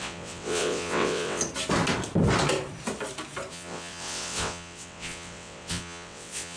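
A room door being pushed open and someone walking in, with a sharp thump about two seconds in and smaller knocks and handling sounds after it.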